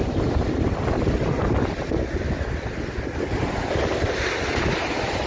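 Wind buffeting the microphone in uneven gusts, with sea surf washing on the shore behind it.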